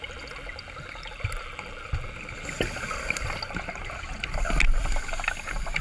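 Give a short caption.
Open-circuit scuba diver breathing underwater through a regulator.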